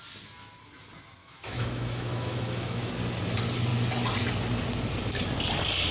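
Garbage disposer switched on by the sink-top air switch, its motor starting with a sudden, steady hum about one and a half seconds in. Water churns down through it, and a louder rushing of draining water comes in near the end.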